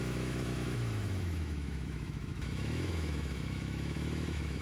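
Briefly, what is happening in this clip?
Norton 650SS parallel-twin engine running on its stand through cigar-shaped Manxman-pattern silencers, the throttle blipped over and over in quick rises and falls.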